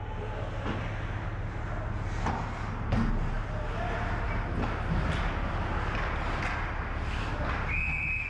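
Live ice hockey rink sound: a steady rumble and hiss broken by several sharp knocks of sticks and puck, with a referee's whistle starting near the end and held steadily.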